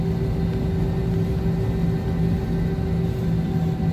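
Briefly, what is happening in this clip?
Airliner cabin noise.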